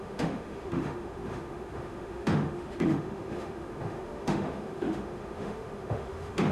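Feet stepping up onto and down off a step in the steady rhythm of a 3-minute step test: about two footfalls a second, with a louder thud every two seconds or so.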